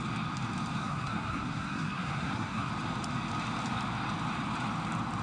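Claas Lexion 480 combine harvester and Ford New Holland 8970 tractor running steadily side by side as the combine unloads grain into the chaser bin: a steady machinery drone with a faint high whine over it.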